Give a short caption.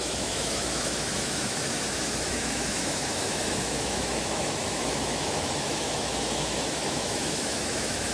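Steady rushing of a waterfall: an even, unbroken roar of falling water.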